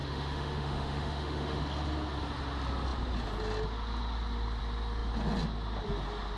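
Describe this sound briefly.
Tracked snow groomer's diesel engine working the snow.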